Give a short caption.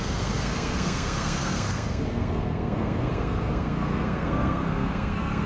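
Honda Clubman single-cylinder motorcycle running steadily while being ridden.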